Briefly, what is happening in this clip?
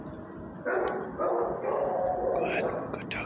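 Dogs barking in repeated short bursts that come in clusters, on and off throughout.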